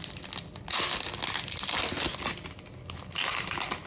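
Foil wrapper of a Bowman Platinum baseball card pack being torn open and crinkled in the hands, in several bursts with a sharp loud rip about a second in.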